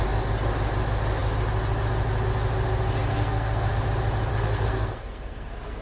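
Crane's engine running steadily with a low hum, which cuts off abruptly about four and a half seconds in, leaving a quieter background.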